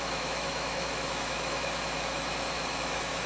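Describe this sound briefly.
Heavy diesel engine of the oversize-load rig running steadily, with steady whining tones over its low rumble.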